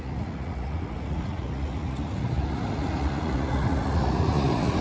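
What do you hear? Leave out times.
A diesel city bus pulls away along the road amid light traffic.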